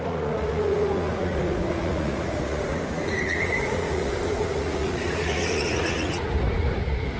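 Electric go-karts running hard on an indoor concrete track: a steady rumble of tyres and chassis under the whine of the electric motors, which falls away in pitch early on as a kart slows. A short tyre squeal comes about three and a half seconds in.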